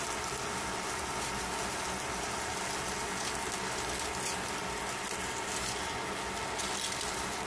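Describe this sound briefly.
Steady machine hum under the faint crackle and sizzle of fish fillets cooking on foil.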